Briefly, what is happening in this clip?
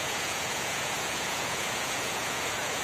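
Loud, steady din of jute mill machinery running, with yarn winding frames and other machines merging into one even, unbroken noise.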